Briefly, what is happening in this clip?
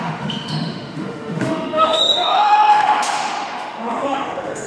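Basketball dribbled on a hardwood gym floor, with repeated bounces, and players' voices calling out during play, all echoing in the gym.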